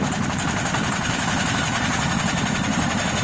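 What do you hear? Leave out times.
CH-47 Chinook tandem-rotor helicopter running at a hover, its rotors and turbine engines making a loud, continuous noise.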